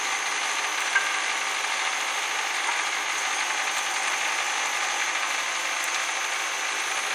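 Cosen CNC wood lathe turning a wooden stair baluster: a steady mix of cutting noise and machine running, with a thin high whine. Near the end the whine stops and the sound drops.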